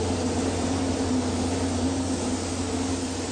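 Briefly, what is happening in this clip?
Gravity-feed paint spray gun hissing steadily as it sprays, over a steady low hum.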